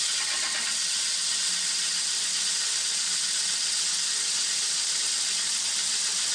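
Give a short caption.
Myford lathe running with a large flat-bottom drill, held in the tailstock, cutting into a workpiece turning in the chuck. The cut makes a steady high-pitched whine over the machine's running noise.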